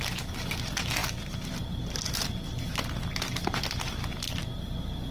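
Trading-card pack wrappers crinkling and rustling as they are handled, in short scattered crackles with small gaps between them.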